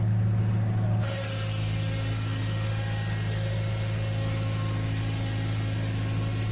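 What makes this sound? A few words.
sawmill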